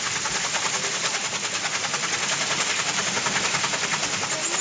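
Water pouring from a flume onto a wooden water wheel and splashing off it as the wheel turns: a loud, steady rushing with a fast, even flutter.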